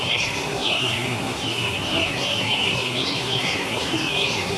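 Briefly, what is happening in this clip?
A dense morning bird chorus: many small birds chirping and twittering in short, overlapping high calls without a break, with a faint low hum coming and going underneath.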